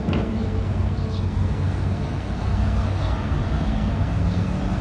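Street ambience: a steady low engine hum from traffic and machinery, with short high bird chirps scattered throughout. Two sharp clicks come, one just after the start and one near the end.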